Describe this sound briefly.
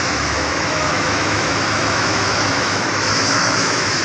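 Steady distant engine noise under a constant hiss.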